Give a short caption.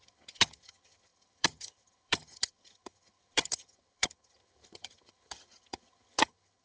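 A long-bladed knife chopping down into a thin upright stick of dry wood, splitting off kindling.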